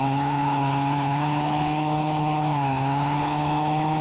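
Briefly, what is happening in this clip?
Two-stroke gas chainsaw running flat out on straight pump gas with no oil mix and no air filter, its engine speed sagging and picking back up several times.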